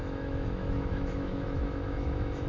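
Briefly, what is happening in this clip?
97cc four-speed motorized-bicycle engine running steadily under way, its pitch holding level, with a rough rush of wind noise underneath.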